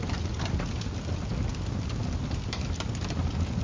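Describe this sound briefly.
Wood fire crackling, with irregular sharp pops from the burning logs over a steady low rumble.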